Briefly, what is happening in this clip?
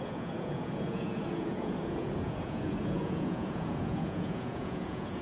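London Underground 1992 tube stock train pulling away and running past, its traction motors giving a whine that rises in pitch as it accelerates over the wheel and track rumble.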